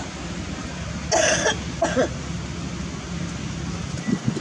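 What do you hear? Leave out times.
Four short coughs.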